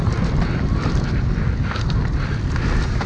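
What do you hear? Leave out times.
Electric mountain bike ridden fast down a dirt forest trail: steady wind and tyre rumble with frequent rattles and knocks from bumps, and a faint motor whine that drifts up and down in pitch.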